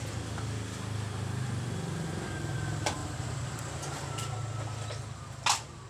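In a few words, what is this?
engine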